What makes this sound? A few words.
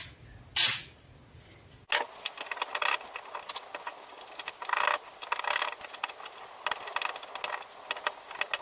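spray can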